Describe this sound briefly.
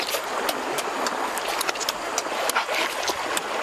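Steady rush of a river flowing over rocks, with many irregular close clicks and smacks of roasted bird meat being bitten, torn and chewed.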